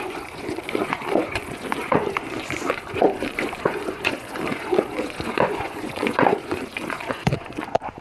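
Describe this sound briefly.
Wooden masher churning and pressing cooked mustard greens in a steel pot: irregular wet scraping strokes with a few sharp clicks against the pot.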